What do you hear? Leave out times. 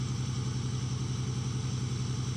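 A 5th-generation Ram 2500's 6.7 L Cummins inline-six turbodiesel idles steadily. It has a loud, deep exhaust note that no longer sounds stock; the owner thinks the exhaust has come apart or fallen off.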